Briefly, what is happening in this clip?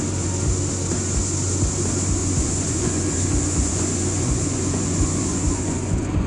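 Motorcycle engine running while riding, with wind rushing over the microphone.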